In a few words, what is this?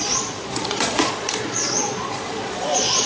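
bird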